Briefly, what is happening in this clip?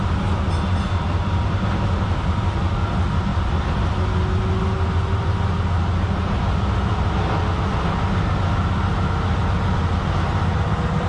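2010 Kinki Sharyo light rail car running along the track, heard from on board: a steady low rumble of wheels on rail.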